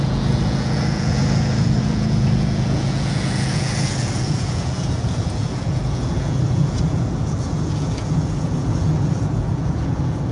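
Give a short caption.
A road vehicle being driven.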